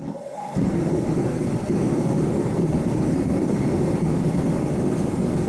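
Sealey forced-air paraffin/diesel space heater starting up after being switched on: its fan motor spins up within the first second, then the heater runs with a loud, steady rushing drone.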